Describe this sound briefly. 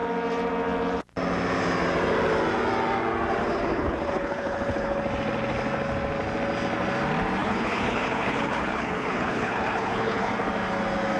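Propeller engines of low-flying ultralight aircraft, an open-frame gyrocopter and a high-wing ultralight airplane, droning as they pass overhead.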